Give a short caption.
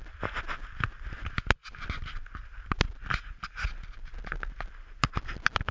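Footsteps crunching on dry grass and a dirt trail, many irregular steps, over a low rumble of wind and handling noise on a GoPro's microphone.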